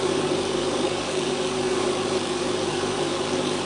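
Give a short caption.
Steady hum with several constant tones over an even hiss: the background drone picked up by a fixed nest webcam's microphone.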